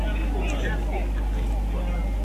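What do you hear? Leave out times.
Several people chatting at a distance, over a steady low hum and rumble that runs without a break.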